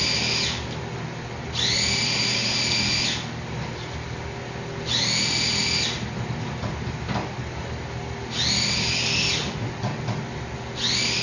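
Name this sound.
whistle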